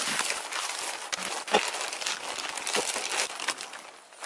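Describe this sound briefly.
Plastic zip-lock bag rustling and crinkling as it is handled and zipped shut.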